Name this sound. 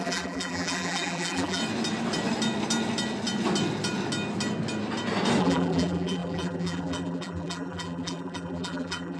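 freight train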